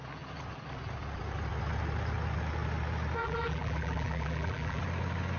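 A motor vehicle engine running steadily, fading in over the first two seconds, with one short car-horn beep about three and a half seconds in.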